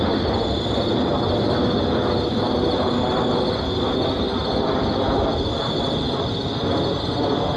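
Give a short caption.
Boeing 737-700 airliner's jet engines rumbling on landing approach, slowly fading as it moves away, with insects chirping steadily in the background.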